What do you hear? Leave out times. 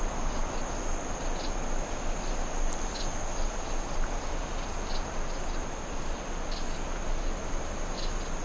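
Insects chirping.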